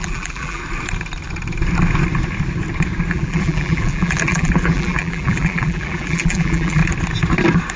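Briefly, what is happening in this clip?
Mountain bike riding over a rough dirt singletrack: a steady low rumble of tyres and frame.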